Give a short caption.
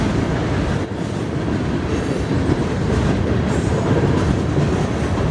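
Freight cars of a mixed freight train rolling past: a steady rumble of steel wheels on rail with clickety-clack over the rail joints, and a few brief high-pitched wheel squeals.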